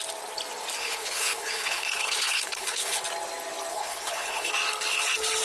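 Pencil scratching across plywood along a steel ruler in a series of short strokes, with the ruler rubbing and sliding on the board as the cutting lines are marked out.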